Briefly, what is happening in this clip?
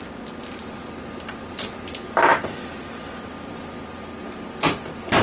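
Scattered light clicks and knocks from a PlayStation 3 motherboard being handled and worked on at the bench.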